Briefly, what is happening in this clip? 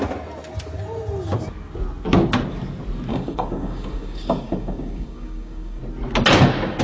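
Table football (foosball) in play: sharp clacks of the ball being struck by the rod-mounted men and hitting the table walls, with lighter knocks between.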